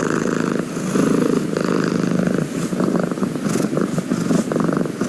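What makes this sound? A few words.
cat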